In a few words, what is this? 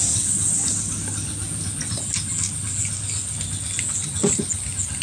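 fishing rod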